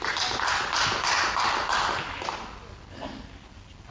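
Brief, light applause from a handful of people in a snooker arena, swelling in the first second or two and dying away after about two and a half seconds.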